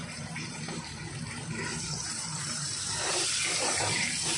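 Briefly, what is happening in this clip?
Rohu fish pieces frying in hot mustard oil in a metal karahi.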